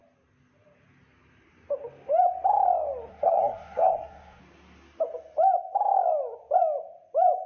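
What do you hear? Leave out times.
Spotted dove cooing: four phrases of several quick repeated coo notes each, separated by short pauses.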